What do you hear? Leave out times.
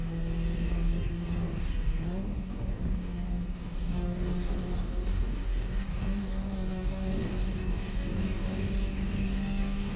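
Onboard sound of a Honda Fit's 1.5-litre four-cylinder engine running hard at steady high revs on track, over heavy wind and road noise.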